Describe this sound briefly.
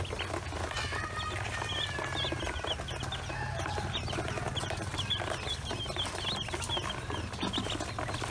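A brood of domestic ducklings peeping constantly, many short high-pitched peeps overlapping one another.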